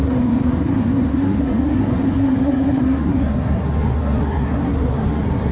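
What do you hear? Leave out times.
Queensland Rail New Generation Rollingstock electric train running, heard from inside the carriage: a steady electrical hum from the traction equipment over a low rumble of the wheels on the track.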